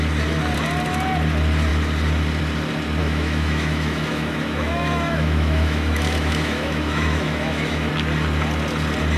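A steady low rumble runs throughout, with a few brief dips, and faint distant voices call out now and then over it.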